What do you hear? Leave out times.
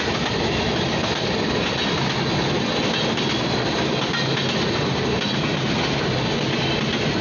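Freight train of tank cars and covered hoppers rolling past close by: a steady, loud noise of steel wheels running on the rails.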